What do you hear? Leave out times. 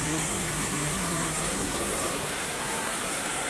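Wood-Mizer LT35 portable band sawmill running, its engine under load as the band blade cuts lengthwise through a log, taking a leveling cut off the top.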